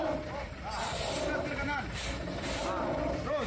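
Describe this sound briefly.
Short hisses of compressed air from a Hino dump truck's air brakes.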